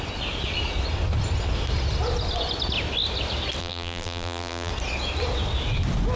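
Birds chirping and calling in short scattered notes over a steady low rumble of wind noise.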